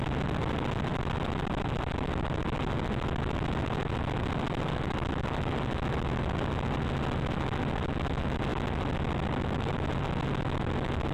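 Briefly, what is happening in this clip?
Helicopter in steady flight, heard from inside the cabin: a very loud, unbroken rotor and engine noise with a strong low hum under it.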